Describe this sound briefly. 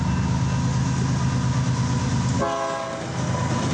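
Approaching diesel freight locomotive sounding its multi-note air horn in a series of long blasts and one short one.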